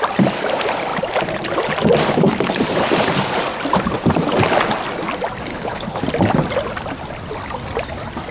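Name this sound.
canoe paddle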